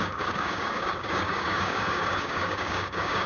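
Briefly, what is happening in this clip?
Steady wind noise rushing over a bike-mounted camera's microphone at road speed, with the low, even drone of a Kawasaki Versys 650's parallel-twin engine cruising underneath.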